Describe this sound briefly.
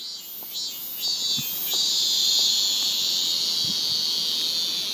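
A steady, high-pitched, insect-like hiss of background ambience.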